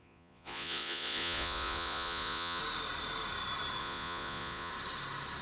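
Peugeot 406 petrol engine starting from cold: it catches suddenly about half a second in, flares up, then settles into a steady idle.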